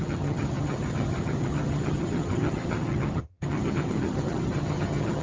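Bernese mountain dog panting rhythmically and faintly, over a low steady hum. The sound cuts out completely for a moment about halfway through.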